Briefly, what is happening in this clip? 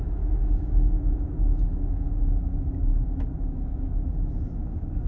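Car cabin road noise while driving: a steady low rumble of tyres and engine.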